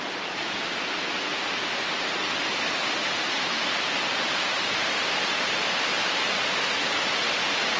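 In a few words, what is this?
waterfall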